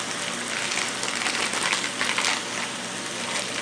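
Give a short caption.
A plastic pouch of creamed spinach crinkling as it is squeezed out by hand over a skillet, while ground chicken and spinach sizzle steadily in the pan.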